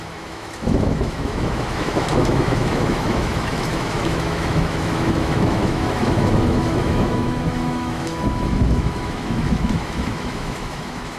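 Steady rain with a long roll of thunder that breaks in suddenly about half a second in, rumbling low for around ten seconds and easing off near the end.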